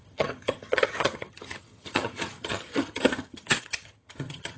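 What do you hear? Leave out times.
Hard plastic parts of a Dyson V6 handheld vacuum clicking and knocking as the cyclone assembly is handled and fitted back onto the motor body.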